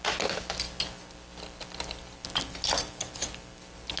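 Light taps and clicks of small metal tools and nails on a leaded-glass panel as a scrap-lead stop is pinned in place. There is a cluster of taps just after the start and another about three seconds in.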